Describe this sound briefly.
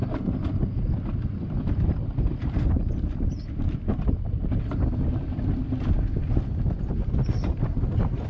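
Wiegand alpine coaster sled running at speed on its steel tube track: a steady wheel rumble broken by frequent irregular clacks, with wind buffeting the microphone.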